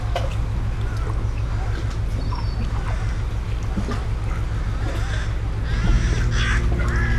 PORT DE PECHE AU REPOS Gamle Sørvågen, Sørvågen, Norvège - MOUETTES ET CLAPOTIS PORT DE PECHE
MOUETTES ET CLAPOTIS dans le port de Reine. Il est midi et tout est calme, pêcheurs, touristes et circulation.
Original record MixPré6II + DPA 4041 dans Cinela PIA2
Nordland, Norge, 18 August 2021